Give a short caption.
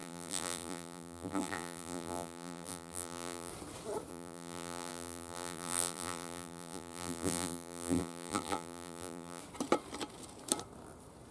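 Steel hand tools clinking and knocking against the steel rim of a small tractor wheel while a rusted, stuck tire bead is worked loose.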